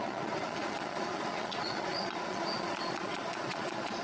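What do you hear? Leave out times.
Knife chopping shallots and garlic on a wooden cutting board.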